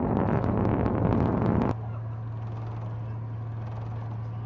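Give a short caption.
Missile launches.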